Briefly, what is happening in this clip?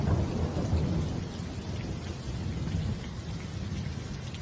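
Heavy rain falling steadily under a thunderstorm.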